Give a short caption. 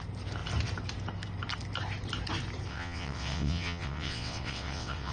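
Cat eating wet food from a ceramic dish: quiet, irregular licking and chewing clicks as it works through the food, with a faint low hum underneath.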